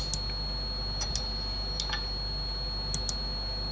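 Light, scattered clicking of a computer mouse and keyboard, about seven clicks, some in quick pairs, over a steady electrical hum with a faint constant high whine.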